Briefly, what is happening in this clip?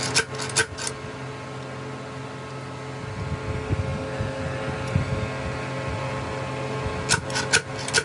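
Sawmill machinery running with a steady hum.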